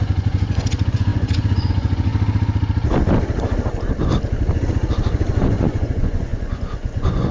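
Royal Enfield Meteor 350's single-cylinder engine thumping steadily at low riding speed, with a few brief rises in revs midway and the engine picking up revs near the end.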